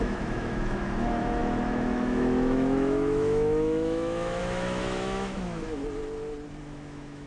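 Porsche 718 Cayman GT4's 4.0-litre flat-six with its exhaust valves open, heard from the cabin: the revs climb steadily for several seconds under acceleration, then fall quickly about five and a half seconds in and settle at a steady lower note as the sound fades out.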